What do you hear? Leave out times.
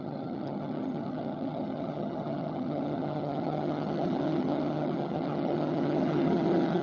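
Volvo FL fire engine's diesel engine pulling out and accelerating.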